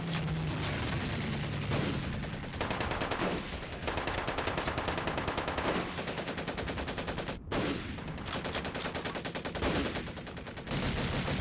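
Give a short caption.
Machine-gun and rifle fire: rapid overlapping bursts of automatic fire with single shots mixed in, almost without a pause.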